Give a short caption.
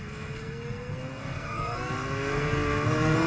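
Suzuki GSX-R750's inline-four engine at track speed, heard from the rider's helmet over heavy wind rush.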